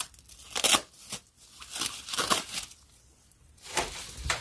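Packaging wrapper being torn and crinkled off a new tent: a series of short rips and rustles, the loudest about half a second in.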